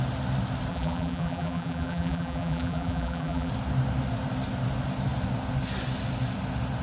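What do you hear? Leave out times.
Salmon frying in a pan.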